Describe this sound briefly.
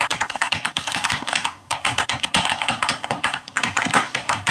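Computer keyboard typing: a fast run of keystrokes.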